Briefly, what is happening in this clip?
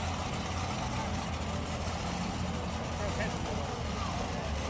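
Monster truck supercharged V8 engines revving and idling, loud, the pitch climbing and dropping again and again.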